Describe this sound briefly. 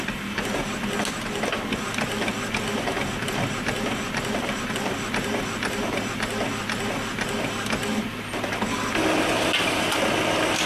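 Epson ET-4800 EcoTank inkjet printer printing a nozzle-check page.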